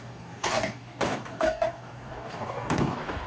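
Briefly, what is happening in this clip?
Dragon Ball replica toy balls rolling through a long transparent plastic pipe and down a wooden chute: several bursts of rolling rumble and quick clacks.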